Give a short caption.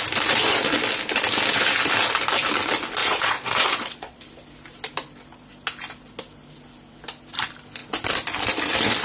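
Water heating in a pot near the boil: crackling and ticking as bubbles form and collapse.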